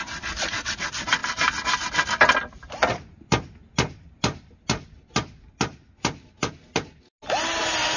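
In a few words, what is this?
hand saw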